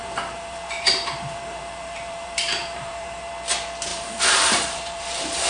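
Light metal clinks and taps from the cast-iron Famco No. 3 arbor press being taken apart by hand. About four and a half seconds in comes a short scraping rub as the toothed ram is drawn up through its bore.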